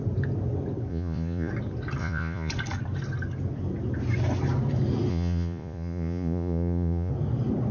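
Automatic transmission fluid poured from a plastic jug into a funnel in an engine's oil filler, a faint steady trickle of liquid over a low hum.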